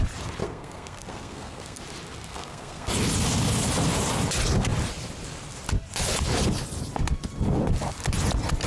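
Fire crackling through a tower of matches and disposable butane lighters. About three seconds in, a sudden loud rushing burst starts as a lighter bursts in the flames. Sharp pops and more rushing bursts follow as further lighters go.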